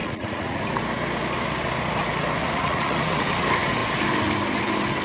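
A motorcycle engine runs with a steady low hum at low speed, under a constant hiss of rain and tyres on a wet road.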